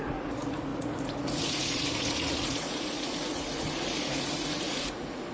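Cumin seeds crackling in hot oil with a few sharp pops. About a second in, a loud sizzle breaks out as sliced onions fry in the oil. It cuts off abruptly a few seconds later, leaving a softer steady frying sizzle.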